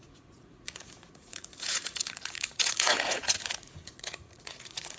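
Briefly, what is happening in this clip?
Foil trading-card pack being torn open and its wrapper crinkled. A few soft clicks of cards being handled come first.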